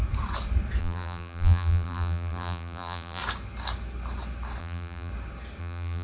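Volcanic stone face roller being rolled over the skin: faint, irregular clicks, about two or three a second, that die away near the end.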